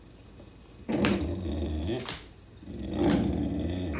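A dog's low, drawn-out grumbling, twice: the first starts about a second in, the second just under three seconds in. It is a protest fit at being made to drop his new toy before going outside.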